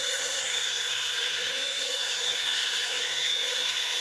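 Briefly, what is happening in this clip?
Vacuum cleaner running steadily, its motor whine wavering slightly in pitch, with the nozzle drawn over a Bengal cat's fur.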